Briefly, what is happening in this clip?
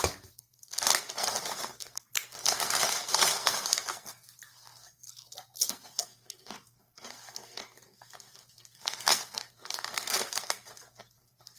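Crinkly potato-chip bag being shaken and rummaged through by hand, in irregular bursts of crackling.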